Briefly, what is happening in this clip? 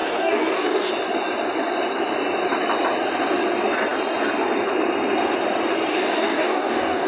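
Freight train hopper wagons rolling past, a steady rumble of wheels on the rails.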